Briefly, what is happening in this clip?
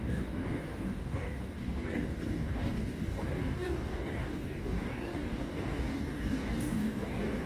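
Freight train wagons passing close at speed: a steady rumble with the clatter of steel wheels over the rails.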